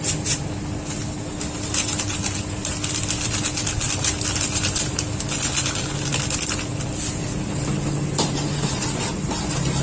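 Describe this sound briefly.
A metal spatula clicking and scraping in a wok of red chili spice paste while a plastic sachet of stock powder crinkles as it is torn and shaken over the pan.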